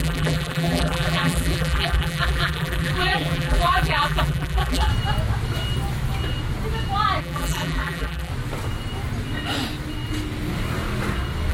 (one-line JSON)
{"title": "台北第一果菜市場, Wanhua Dist., Taipei City - Walking in the wholesale market", "date": "2017-05-06 04:00:00", "description": "Walking in the traditional market, Traffic sound, Vegetables and fruits wholesale market", "latitude": "25.02", "longitude": "121.50", "altitude": "7", "timezone": "Asia/Taipei"}